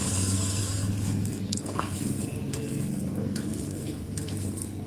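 Bare fingers mixing boiled pork fat and rice on a steel plate: soft squishing with a few small clicks, over a low steady hum.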